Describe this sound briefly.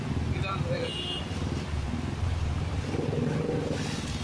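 Cars and motorbikes running through floodwater on a road, their engines making a steady low rumble.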